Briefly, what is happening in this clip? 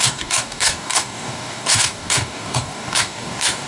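Plastic layers of a Cube4You 3x3x5 cuboid puzzle clacking as they are turned by hand.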